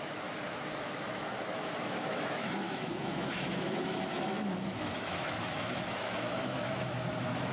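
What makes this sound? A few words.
truck engine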